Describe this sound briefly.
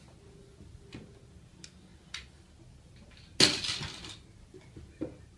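Plastic toys knocking and clattering as they are handled in a plastic basket.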